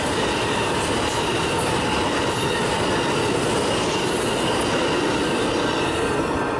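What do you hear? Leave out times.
Amtrak passenger train, a Genesis diesel locomotive hauling double-deck Superliner cars, passing close by at speed: a loud, steady rush of wheels on rail with a thin, steady high whine over it.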